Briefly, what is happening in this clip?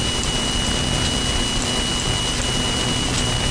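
Recording background noise: a steady low electrical hum and a thin, steady high whine over hiss, with uneven low rumble.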